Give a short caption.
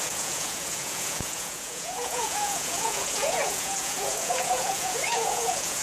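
Steady rain pouring down and splashing onto a wet paved driveway, a constant hiss.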